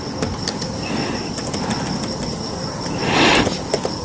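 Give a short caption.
Typing on a laptop keyboard.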